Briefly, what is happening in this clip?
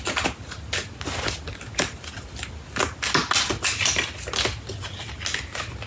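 A tarot deck being shuffled and handled by hand: faint, irregular flicks and rustles of the cards.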